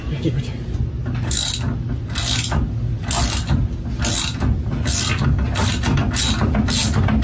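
Ratchet being worked on a strap of the tree stand, a short clicking burst with each stroke, coming a little faster in the second half.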